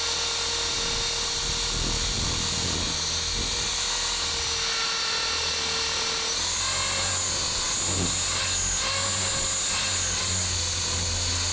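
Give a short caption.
Electric motors and rotors of a small radio-controlled aircraft whining steadily in hover, heard from its onboard camera.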